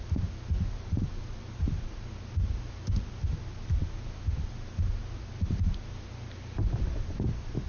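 Computer keyboard keystrokes, about a dozen irregular dull thumps, over a steady low hum.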